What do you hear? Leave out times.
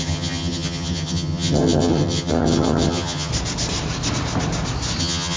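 Dry pastel stick scratching and rubbing across drawing paper in quick, repeated strokes.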